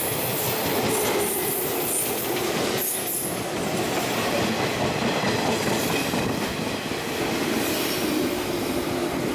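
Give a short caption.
A 581/583-series sleeper electric train pulling slowly into a station platform. It grows steadily louder.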